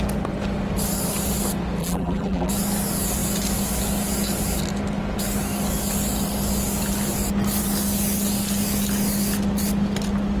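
Aerosol spray paint cans hissing as they are sprayed onto a steel freight car. There is a short burst about a second in, then longer sprays of about two seconds each with brief breaks between.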